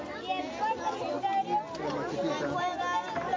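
A crowd of schoolchildren's voices, many talking at once in continuous high-pitched chatter.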